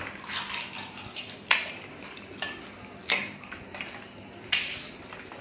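Crisp, hollow puris cracking and clattering against a steel plate as they are picked up and threaded onto wooden skewers: about five sharp cracks, roughly a second apart.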